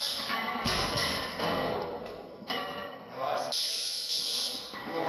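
Loaded barbell's rubber bumper plates thudding on the gym floor, twice: about a second in and again near the end, during stiff-leg deadlift reps. Voices murmur underneath.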